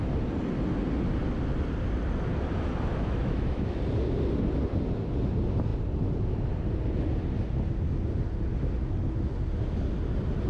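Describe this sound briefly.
Jeep Rubicon on the move: steady engine, tyre and road noise with wind buffeting the microphone, the engine note drifting a little up and down.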